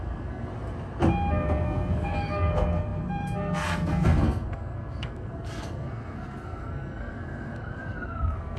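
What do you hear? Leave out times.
Steady running noise of a JR E231-1000 series electric commuter train, heard from the cab as its wheels roll over long welded rail that has recently been reground, which makes the rail sound ring out.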